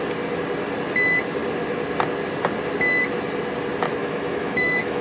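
Handheld battery spot welder beeping three times, each beep short and about two seconds apart, as it welds nickel strip onto sub-C Ni-Cd cells, with a few sharp clicks in between.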